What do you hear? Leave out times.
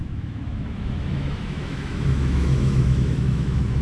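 Motorcycle engine running at a steady pitch.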